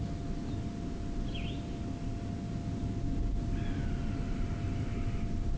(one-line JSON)
{"title": "neoscenes: Pool Creek Canyon ambience", "date": "2007-06-21 22:35:00", "description": "Pool Creek Canyon ambience, on the summer Solstice", "latitude": "40.50", "longitude": "-109.04", "altitude": "1719", "timezone": "US/Arizona"}